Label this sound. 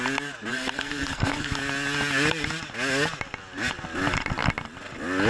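dirt bike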